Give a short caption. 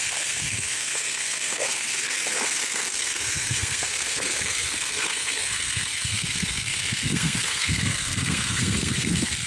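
Water from a hose spraying onto wild boars and splashing on rock and mud: a steady hiss.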